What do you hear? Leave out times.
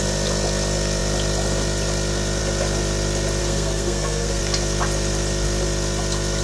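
Aquarium filter pump running with a steady hum and a soft wash of circulating water, with a few faint ticks.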